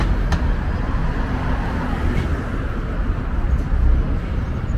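City street traffic: a steady low rumble of passing cars, with a couple of faint clicks about half a second in.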